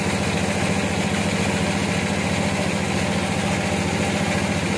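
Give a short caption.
Vertical band sawmill running steadily as its blade cuts through a log, a constant machine drone with a strong low hum.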